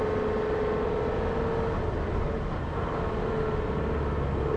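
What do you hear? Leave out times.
Jeep Renegade driving.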